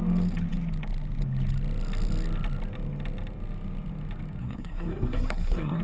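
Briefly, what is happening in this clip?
Car engine heard from inside the cabin, revving up and dropping back again and again as the car is driven hard around a course of cones, over a constant low road rumble.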